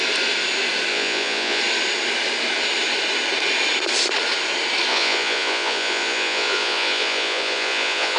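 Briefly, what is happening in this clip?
Electric multiple unit running away down the track, a steady rumble and hiss slowly fading as it recedes, with faint steady whining tones.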